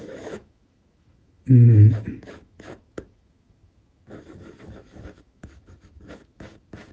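Colored pencil scratching over watercolor paper in short sketching strokes, mostly in the second half. A man's voice makes one short, low utterance about two seconds in, the loudest sound.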